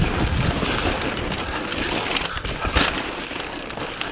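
Mountain bike riding over rough rock and dirt: steady tyre noise with the bike rattling over bumps, and a harder knock about three seconds in.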